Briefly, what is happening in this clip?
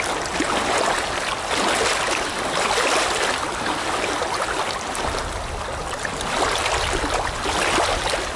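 Drawing tool rubbed over drawing paper in shading strokes: a soft, scratchy rubbing that comes and goes in irregular bouts.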